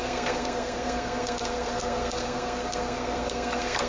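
A few faint, scattered clicks and small knocks from test leads and probes being handled and connected on a workbench, over a faint steady electrical hum.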